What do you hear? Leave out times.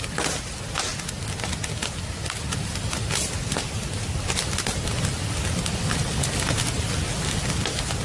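Wood fire crackling in a fireplace: irregular sharp snaps and pops of burning firewood over a steady low rumble of the flames.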